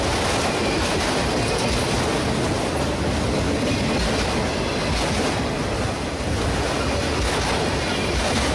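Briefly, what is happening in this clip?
Freight train of autorack cars rolling past: a loud, steady rumble of steel wheels on the rails, with wheels clicking at irregular intervals.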